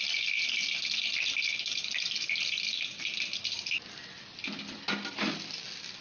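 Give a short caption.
Fish pieces frying in hot oil in a pan, a loud, steady sizzle.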